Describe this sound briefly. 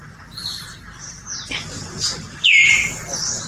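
Newborn macaque crying.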